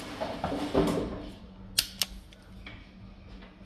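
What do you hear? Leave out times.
Handling noise of network cable wires being worked into a plastic RJ45 keystone jack, rustling.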